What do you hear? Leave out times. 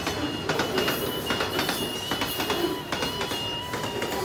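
Class 66 diesel locomotive hauling a freight train of covered steel-coil wagons passes over an automatic half-barrier level crossing.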